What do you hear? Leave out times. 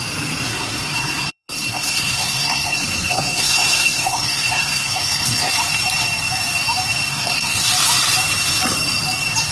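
Outdoor forest ambience: a steady high-pitched drone, typical of insects.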